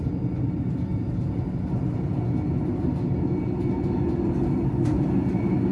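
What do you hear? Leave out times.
BLS RBDe 566 electric motor coach running along the line, heard inside the driver's cab: a steady rumble of wheels on rails with a little faint ticking.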